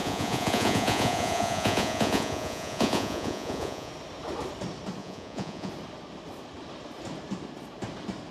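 An Odakyu 30000-series (EXE) Romancecar express passing close at speed on a station through track, its wheels clacking over rail joints with a slowly falling whine, fading through the first half. Then a quieter rumble and scattered clicks from another Romancecar approaching in the distance.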